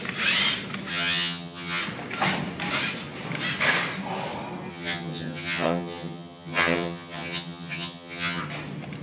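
Small wheeled robot's electric gear motors whirring in short bursts as it drives and turns, with mechanical clicks and rubbing. The bursts come often at first and more sparsely in the second half.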